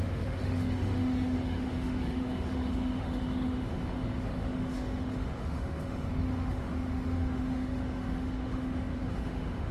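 Street traffic with a steady low engine hum, as of a vehicle running close by, over general city noise.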